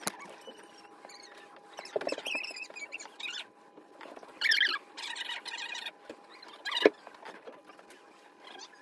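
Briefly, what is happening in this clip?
Rustling and crinkling of sublimation transfer paper and blanket fabric being handled and smoothed, with scattered sharp taps and clicks, over a faint steady hum.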